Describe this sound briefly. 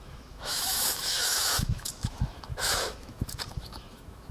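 Close-miked eating: instant noodles slurped in several hissing draws.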